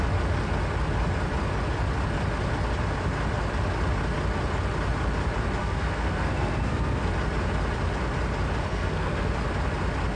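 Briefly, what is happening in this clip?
Norfolk Southern diesel freight locomotives hauling coal hopper cars slowly past, a steady low engine rumble.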